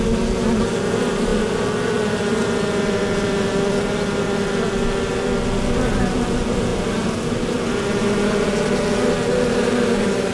Saint-André, La Hoguette, France - La Hoguette - Abbaye dr St-André en Gouffern
La Hoguette - Calvados
Abbaye de St-André en Gouffern
Les ruches